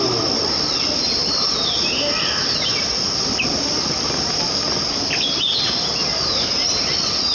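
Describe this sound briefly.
Steady, high-pitched drone of insects, with many birds chirping and calling throughout and a few sharp clicks.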